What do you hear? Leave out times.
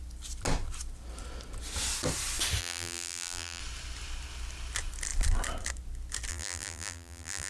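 A plastic 3x3 speed cube being turned by hand: quick runs of clicks and clacks as the layers snap round, with short pauses between them.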